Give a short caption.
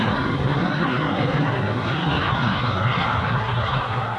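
Airbus A330-900neo's twin Rolls-Royce Trent 7000 turbofans at take-off thrust as the airliner accelerates down the runway and rotates.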